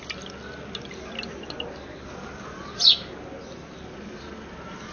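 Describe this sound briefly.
Wet squelching and squishing of hands kneading raw chicken pieces in a creamy marinade in a clay bowl.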